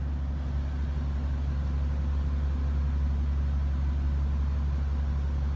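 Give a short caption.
Mercedes-AMG G65's twin-turbo V12 idling steadily.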